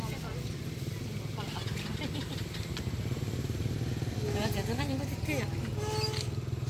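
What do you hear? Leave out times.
A small engine running steadily at an even low pitch, with brief bits of talk over it.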